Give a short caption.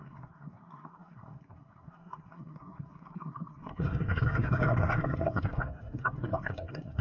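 Diver breathing underwater on a Nemo surface-air dive system.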